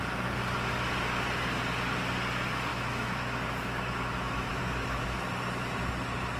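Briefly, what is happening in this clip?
Diesel engines of a JCB backhoe loader and a Tata tipper truck running steadily during soil loading.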